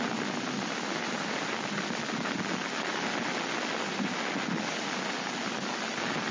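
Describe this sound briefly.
Steady rain falling, with the rush of a waterfall blended in: an even, unbroken hiss.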